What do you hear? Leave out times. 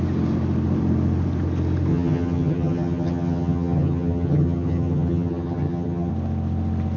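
Motorboat engine running steadily under way, with a low, even hum.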